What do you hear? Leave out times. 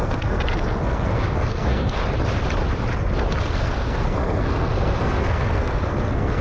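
Wind buffeting the microphone of a bicycle-mounted GoPro riding at about 20 to 35 mph: a loud, steady low rumble with no let-up.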